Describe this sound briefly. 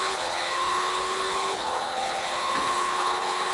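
Renault 1.6-litre turbocharged V6 hybrid Formula One engine heard onboard at full throttle. Its note climbs in steps through the upshifts and holds high near top speed.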